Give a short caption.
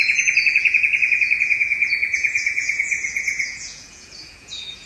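Pre-dawn forest birds calling: many short, high chirping phrases repeated throughout.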